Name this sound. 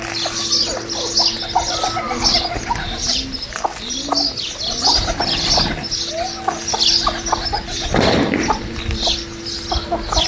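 pigeons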